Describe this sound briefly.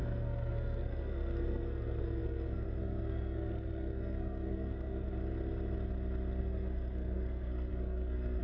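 Yamaha two-stroke outboard motor on an inflatable boat running steadily at speed.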